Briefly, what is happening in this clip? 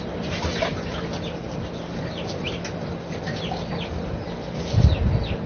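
Chicks pecking at food on a paper plate: scattered taps and scuffs, with soft clucking and peeping.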